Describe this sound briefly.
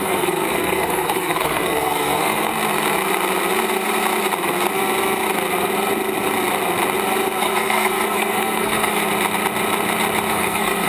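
Tricopter's electric motors and propellers droning, heard through the onboard camera's microphone, the pitch shifting as the throttle changes.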